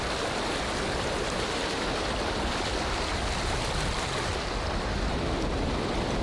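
Steady rushing of a stream's flowing water.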